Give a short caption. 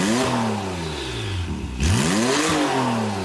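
Porsche 911 Carrera 4 GTS (991.2) twin-turbo flat-six idling through an Armytrix valved sport exhaust with dual tips.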